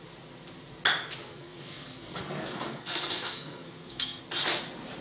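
Dishes and kitchen utensils being handled and clinking, with a sharp clink about a second in, followed by several short handling noises.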